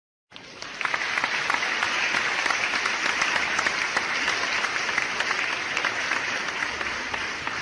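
Applause from a crowd, many hands clapping at once. It starts abruptly out of silence about half a second in, keeps up steadily, and eases off slightly near the end.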